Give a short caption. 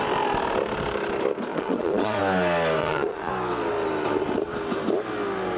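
Yamaha YZ250 two-stroke single-cylinder engine, freshly started and still cold, revved with several throttle blips, each dropping back toward idle, as the bike is ridden off slowly. A few sharp mechanical clicks and some clatter come in between the revs.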